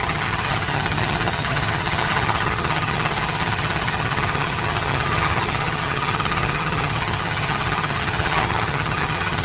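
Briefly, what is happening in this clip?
Engine of a walk-behind two-row reaper binder (model 4K-50) running steadily while the machine cuts standing wheat and ties it into sheaves.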